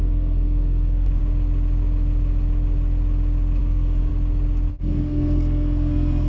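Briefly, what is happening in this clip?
Farm tractor engine running steadily, heard from inside the cab.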